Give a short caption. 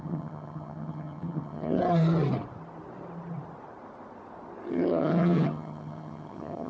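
A male lion roaring in a bout: about seven roars, each falling in pitch.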